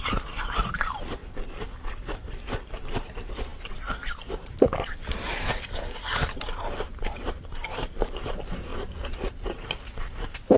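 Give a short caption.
Close-miked biting and chewing of fluffy, frost-like ice, crunching with many sharp crackles throughout.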